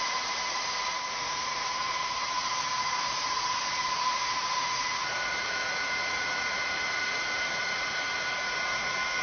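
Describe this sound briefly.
SALONIA Glossy Care hair dryer blowing steadily: a rush of air with a high, steady whine from the motor.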